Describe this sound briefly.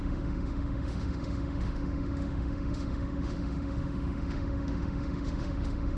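Steady low mechanical rumble with a constant hum, like a machine or engine running, with a couple of faint clicks.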